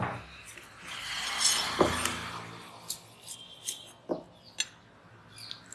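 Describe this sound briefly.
Large curved fish-cutting knife slicing and scraping a black pomfret on a wooden chopping block. A handful of sharp knocks of the blade against the block come between stretches of scraping.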